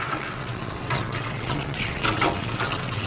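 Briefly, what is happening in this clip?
A spatula stirring and turning chicken pieces in thick tomato-paste sauce in a stainless honeycomb wok, making wet scraping, squelching strokes.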